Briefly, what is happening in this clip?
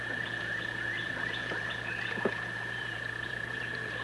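Frogs trilling.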